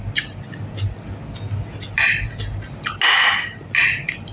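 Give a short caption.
Eating from a plate: about seven short clinks and scrapes of cutlery on the plate.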